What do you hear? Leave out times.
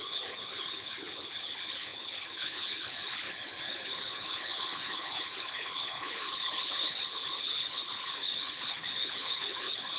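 Horizontal band sawmill running, its blade cutting through a log with a steady high-pitched squeal.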